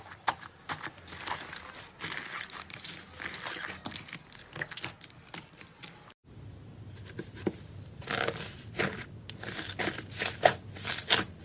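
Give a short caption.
Slime being pressed, stretched and kneaded by hand, giving many sharp crackling clicks and pops as trapped air breaks through. The crackles come in dense runs.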